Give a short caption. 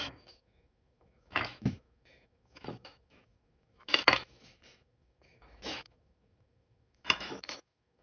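Small metal bottle-opener inserts and screws clinking and clicking against a metal worktable as they are handled and fitted.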